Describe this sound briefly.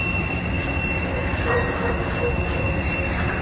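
Flatcars of a trailer-on-flatcar intermodal freight train rolling past, a steady rumble with clatter and knocks from the wheels on the rail.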